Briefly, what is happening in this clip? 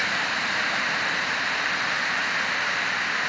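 Ocean surf washing onto the beach in a steady hiss.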